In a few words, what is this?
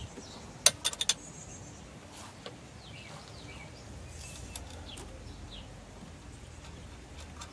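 ratchet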